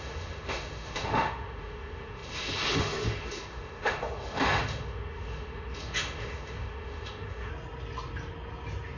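Kitchen sounds over a low steady background: a few knocks and clatters, the loudest about halfway through, and a brief rush of noise around two and a half seconds in.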